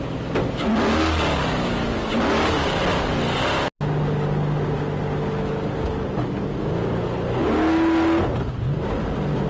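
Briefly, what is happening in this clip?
Jet boat engine running at speed, revving up and down, with water rushing past the hull. The sound breaks off for an instant a few times.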